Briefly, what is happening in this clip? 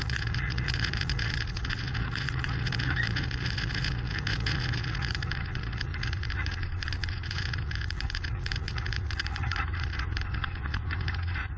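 Side-by-side UTV engine running at a steady drone while driving a rough trail, heard from inside the cab, with constant small rattles and knocks from the vehicle body.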